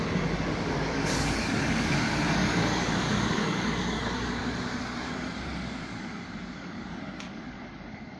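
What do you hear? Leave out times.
A Regionova diesel railcar running along the track beside the platform.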